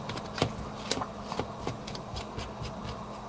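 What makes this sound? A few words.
fishing reel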